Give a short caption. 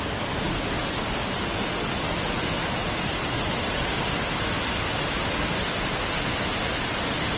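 Tall waterfall plunging down a rock face.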